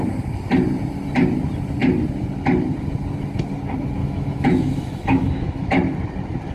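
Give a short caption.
Diesel engine of a Tadano truck-mounted crane running steadily while it handles a shipping container.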